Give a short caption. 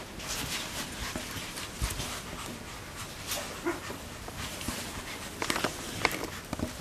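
Two-week-old boxer puppy giving a few brief squeaks and grunts while it is handled. Soft rustling and scattered clicks come from hands and fur moving on the fleece blanket.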